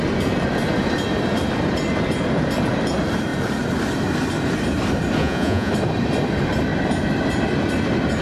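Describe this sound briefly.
Freight train's covered hopper and tank cars rolling past close by: a steady, loud rumble with repeated wheel clicks.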